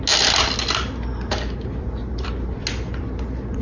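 A plastic toy gumball-style capsule dispenser being worked by hand: a short scraping rattle near the start, then a few faint plastic clicks as its knob turns.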